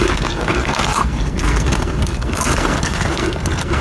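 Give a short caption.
Doritos Dinamita chip bags crinkling as several people reach into them, with rolled tortilla chips being crunched.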